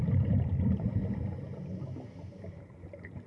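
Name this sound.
scuba bubbles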